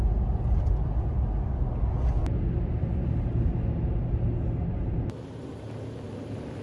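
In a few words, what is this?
SUV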